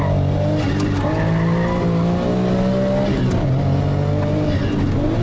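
Sports car engine heard from inside the cabin, accelerating hard on track with its pitch rising for a couple of seconds. The pitch drops briefly about three and a half seconds in, then holds steady.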